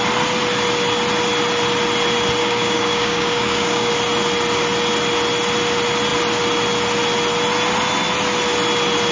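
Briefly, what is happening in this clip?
Canister vacuum cleaner running steadily, its nozzle worked over sheepskin Ugg boots: an even rushing hiss with a steady whine that wavers briefly now and then.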